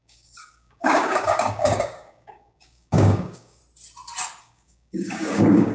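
Kitchen dishes and a cupboard door being handled: a series of separate knocks and clatters, the sharpest about two and a half seconds in and a longer clatter near the end.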